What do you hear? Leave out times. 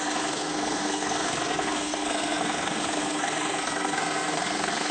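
Scroll saw running and cutting 10 mm birch plywood.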